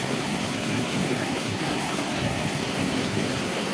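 Steady, even rushing of water: rain runoff streaming down a rain-soaked hillside.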